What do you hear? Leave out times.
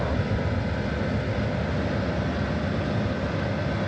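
Claas Lexion combine harvester running steadily at work.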